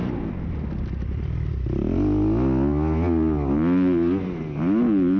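Motocross bike engine heard from on board while riding a dirt track: eased off for the first two seconds, then on the throttle, the revs rising and falling again and again, with a brief drop near the end before it pulls again.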